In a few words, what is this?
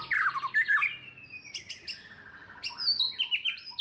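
shama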